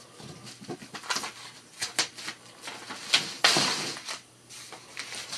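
Strips of black tape being peeled off a plywood tabletop and a sheet of paper handled and slid across the wood: a run of sharp crackles and rips, a louder papery rasp about halfway through, and a softer rustle near the end.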